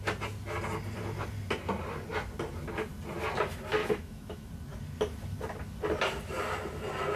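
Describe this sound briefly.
Hard plastic RC boat parts and packaging being handled: a run of small clicks, knocks and rubbing.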